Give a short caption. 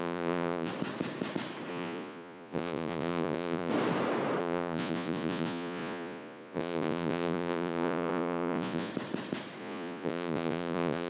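GBV Weco St8ment 'Hermanos' firework cake firing a rapid stream of shots, a dense crackling packed with sharp pops.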